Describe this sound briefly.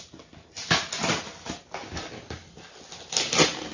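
Irregular crinkling and rustling, like packaging being handled.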